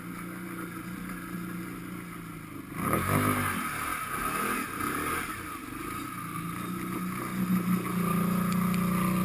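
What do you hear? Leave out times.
Can-Am 1000 ATV's V-twin engine driven through deep slough water.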